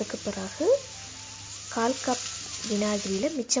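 Spiced chilli-garlic paste sizzling in hot oil in a wok, a steady frying hiss, as vinegar is added to the pan. A voice speaks over it.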